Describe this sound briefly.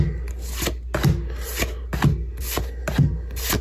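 Pokémon trading cards being flipped one by one from the front of a hand-held stack to the back.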